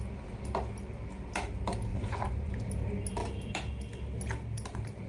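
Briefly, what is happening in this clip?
Steel ladle clinking and scraping against a stainless-steel bowl while stirring thick oats dosa batter, in irregular knocks, over a steady low hum.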